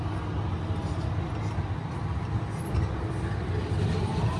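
Jung Max Circus kiddie train rolling along its track, a steady low rumble of the carriages, with a faint rising whine near the end.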